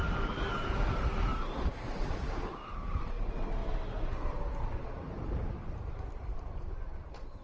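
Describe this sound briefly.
Honda CT125 Trail's small single-cylinder engine under way.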